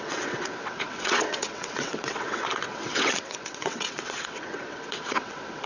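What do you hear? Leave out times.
Paper rustling and crinkling as fingers handle and peel the printed paper backing from adhesive tape strips, with a handful of short sharp crackles.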